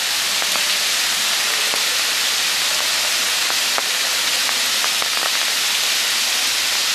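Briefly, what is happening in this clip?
Waterfall spilling from a high cliff and splashing onto the rock below: a steady, even hiss of falling water.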